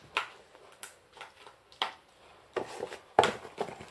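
Scattered light knocks and rustles of cardboard and paper being handled on a wooden table. They come at irregular intervals and crowd together more from about two and a half seconds in, when the egg carton is picked up.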